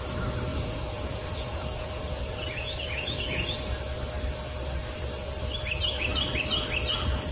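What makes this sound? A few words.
bird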